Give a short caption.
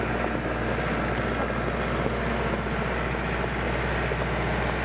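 RK 55 compact tractor's turbo diesel engine running steadily as the tractor drives over a gravel driveway pulling a land plane.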